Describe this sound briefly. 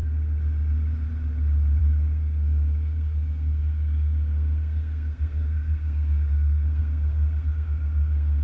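Alfa Romeo GTV6's Busso V6 idling, heard at the exhaust as a steady low note.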